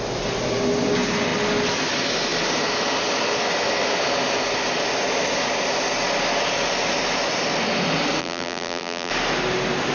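Shop-vac blower running steadily, forcing air through the cooling system so that it rushes out of the open radiator drain valve into the drain pan.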